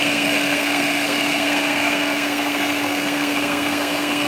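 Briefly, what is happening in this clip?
Electric mixer running steadily, whipping body butter that is thickening as it cools. The motor's whine holds one pitch and shifts slightly a few times as the beater works through the mixture.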